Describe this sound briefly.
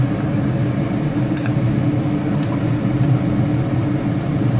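A few light clicks of chopsticks against a steel bowl as blanched yu choy is lifted out of hot water, over a steady low hum.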